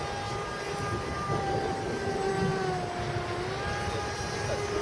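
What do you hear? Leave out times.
Radio-controlled model jet flying overhead.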